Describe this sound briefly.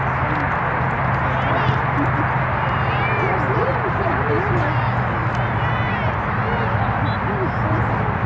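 Indistinct chatter of sideline spectators and players at an outdoor soccer game, a steady wash of distant voices.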